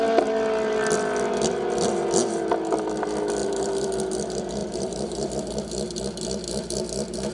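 Two drag-racing motorcycles at full throttle down the strip, their engine note sliding lower in pitch and fading as they pull away. About five and a half seconds in, a nearby motorcycle engine takes over, idling with a steady pulse.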